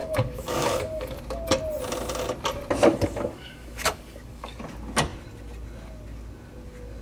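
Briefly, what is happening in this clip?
Scattered metal clicks and knocks as the rear strut's lower eye is worked onto its mounting bolt on a BMW E36.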